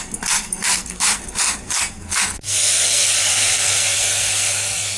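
Fried potato chips rattling and crackling in a glass bowl as it is tossed, about seven crisp bursts a little under half a second apart. Just after halfway they cut off suddenly and a steady steam-like hiss takes over, slowly fading.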